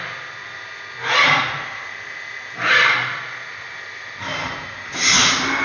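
FANUC Robodrill T21iD vertical machining centre running through its cycle: short hissing mechanical bursts about every second and a half. The longest and loudest burst comes about five seconds in, as the 21-tool changer carousel turns.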